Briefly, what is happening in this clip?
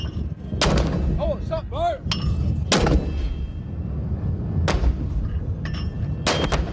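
A mortar firing repeatedly.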